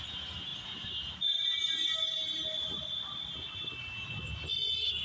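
Road traffic rumble with a steady high-pitched tone over it. The tone shifts and gets louder about one and a half seconds in.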